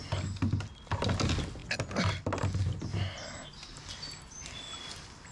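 Small fish flopping about on the deck of a sit-on-top kayak: a quick irregular run of knocks and thumps that stops about three seconds in.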